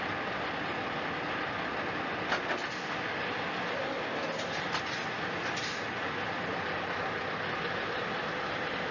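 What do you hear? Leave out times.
Scania S 730 truck's V8 diesel engine running steadily close by.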